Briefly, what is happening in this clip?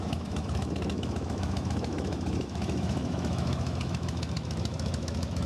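2006 Harley-Davidson Sportster 1200 Custom's carbureted 1200cc air-cooled V-twin running through straight pipes.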